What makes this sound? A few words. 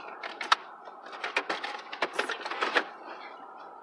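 handling noise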